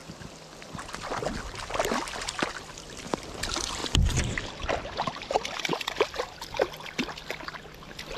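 Water splashing and sloshing close by as a hooked trout is played in, with many short irregular splashes and a dull thump about three and a half seconds in.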